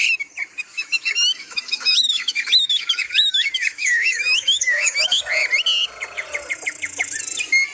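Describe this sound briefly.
Many aviary songbirds calling and singing at once: a dense, unbroken chorus of overlapping chirps, trills, whistles and squawks.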